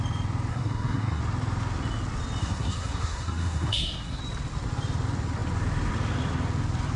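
Motorcycle on the move: a steady engine drone mixed with wind rush on the microphone. A short sharp high sound cuts in about halfway through.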